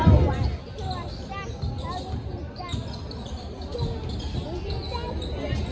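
Basketball bouncing on a hardwood gym floor during play, with scattered voices of players and spectators in the large, echoing gym; louder at the very start, then steady and fainter.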